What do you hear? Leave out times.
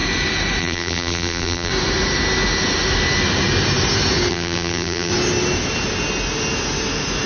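Boeing 757 freighter's jet engines running at low taxi power as the aircraft rolls past: a steady rushing noise with high-pitched whines.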